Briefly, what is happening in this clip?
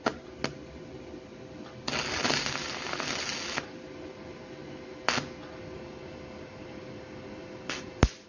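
Stick welding with 3/32-inch 308L stainless electrodes.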